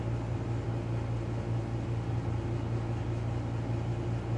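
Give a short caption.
Steady low hum of a running fan.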